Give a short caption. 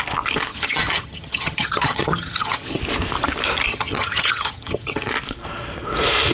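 Close-miked chewing and wet mouth sounds of a person eating steamed shellfish, made up of many small irregular clicks and smacks.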